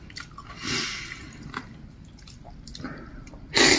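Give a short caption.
A man slurping noodles from a bowl, with chewing between the slurps. There are several short, loud slurps spread through.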